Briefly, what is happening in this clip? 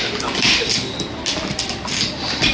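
Irregular clicks and knocks of things being handled in a kitchen.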